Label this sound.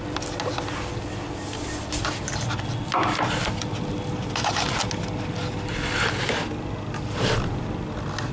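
kitten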